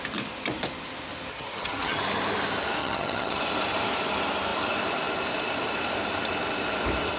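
Petrol pump nozzle clicking as it is seated in a van's filler neck. About one and a half seconds in, the dispenser starts pumping fuel into the tank with a steady hiss and a faint hum. A sharp click comes at the very end.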